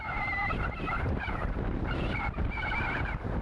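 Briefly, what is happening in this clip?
Wind buffeting a helmet-mounted GoPro in an open skeleton housing at road-racing speed, a dense, fluttering rush.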